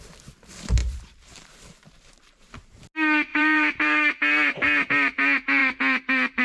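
Footsteps rustling through long grass, with two dull thumps, then a sudden run of about a dozen loud, nasal duck quacks at about four a second that stops a second before the end.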